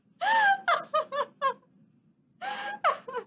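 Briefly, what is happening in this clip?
A person laughing out loud in wordless vocal outbursts: a few quick bursts.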